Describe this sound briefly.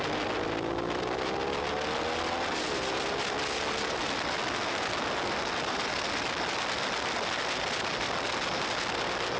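Suzuki SV650's V-twin engine idling steadily.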